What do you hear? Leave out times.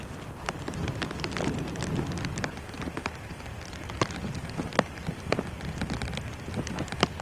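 Outdoor camcorder recording of digging in wet soil: scattered clicks and knocks from the spade and from handling the mud-caked metal parts.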